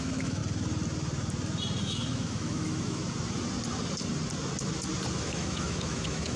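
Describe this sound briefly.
Outdoor background of a steady low engine hum from road traffic.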